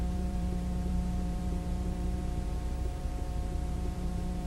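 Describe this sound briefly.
Steady electrical hum with a few fixed tones over a constant hiss, unchanging throughout: the background noise of a silent film transfer with no soundtrack of its own.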